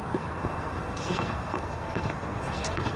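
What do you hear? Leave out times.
A basketball bouncing on a hard outdoor court.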